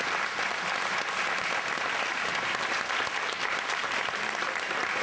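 An audience applauding: many people clapping together, steady and dense, starting to fade near the end.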